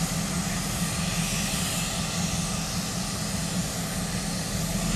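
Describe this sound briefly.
Diesel freight locomotives idling with a steady drone.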